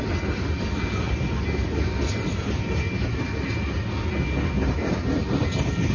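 Train rolling past: a steady, loud rumble of wheels on the rails, with two sharp clicks.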